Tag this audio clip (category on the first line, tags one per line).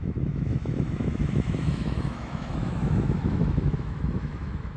Soundscapes > Urban
city
driving
car
tyres